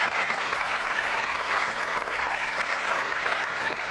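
Theatre audience applauding steadily, a dense clatter of many hands clapping.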